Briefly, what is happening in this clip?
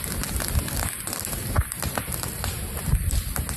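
Small campfire of dry brush and sticks burning, crackling with irregular sharp pops and snaps.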